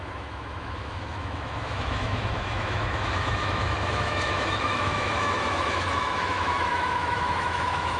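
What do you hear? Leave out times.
A train passing at close range.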